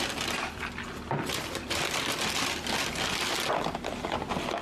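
Takeout packaging crinkling and rustling close up: a plastic carrier bag and paper bag being handled, then a cardboard burger box, with many short sharp crackles.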